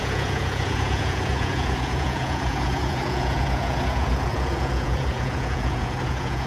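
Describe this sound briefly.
Kenworth T680 semi truck's diesel engine idling steadily, with a low, even hum.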